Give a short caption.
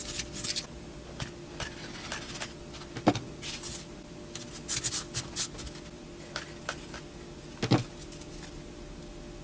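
Paper-faced foamboard being handled, cut with a snap-off utility knife and taped on a cutting mat.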